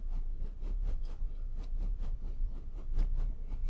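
Hands working at the plastic shroud of a 3D printer's extruder carriage: a run of light, irregular clicks and taps over a steady low hum.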